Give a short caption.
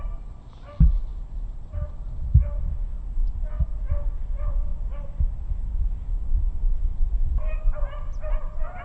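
A pack of beagles baying while running a rabbit.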